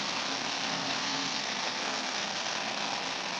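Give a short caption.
Unlimited modified pulling tractor's engines running loud and steady on a pull.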